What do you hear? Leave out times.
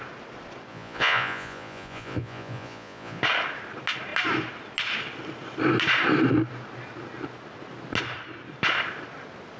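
Footsteps and gear brushing through dry brush and undergrowth, coming in irregular rustling bursts, with a few sharp cracks among them.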